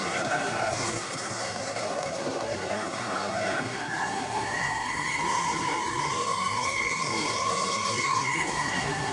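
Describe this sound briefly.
Fire truck siren heard from inside the truck's cab. It gives a few short rising pulses, winds up to a peak.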